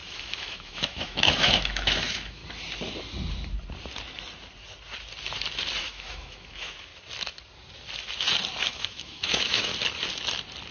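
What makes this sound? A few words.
plastic bag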